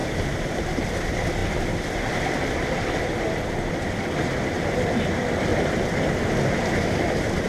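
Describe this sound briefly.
Water rushing along the hull of a sailboat under way, with wind.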